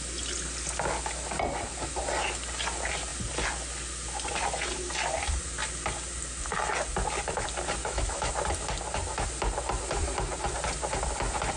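A metal spoon whisking a thick yogurt and gram-flour batter in a plastic bowl. It makes quick irregular scrapes and clicks against the bowl, which get faster and busier in the second half. Underneath runs a steady sizzling hiss from onions frying.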